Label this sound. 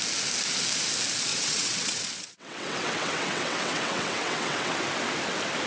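river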